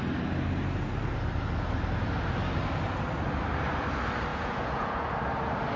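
Steady low rumble of a car's engine and road noise picked up by a dashcam inside the car as it creeps along in city traffic at about 15 km/h; no impact or braking event.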